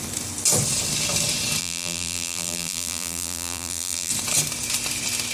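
Marinated pork shoulder sizzling in hot grapeseed oil in a nonstick frying pan as the first pieces are laid in, a faint steady hiss with light crackles. A sharp click a little under half a second in.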